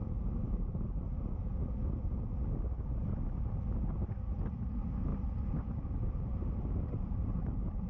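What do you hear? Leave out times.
Wind buffeting the microphone of an action camera on a bicycle riding at race speed: a loud, steady, low rumble with road noise underneath.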